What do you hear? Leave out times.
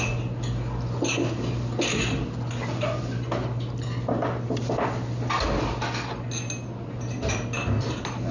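Metal spoon clinking and scraping against a black stone hot-pot bowl of soup as it is stirred and scooped: a string of short, irregular clinks.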